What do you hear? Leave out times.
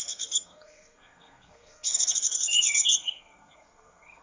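Songbird tutor ('masteran') recording: dense, overlapping high chirps and rapid trills.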